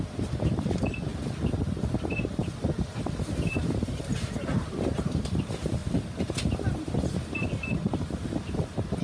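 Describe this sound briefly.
Bus farebox beeping as boarding passengers pay.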